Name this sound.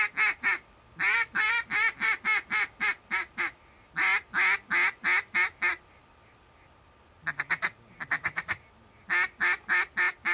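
duck call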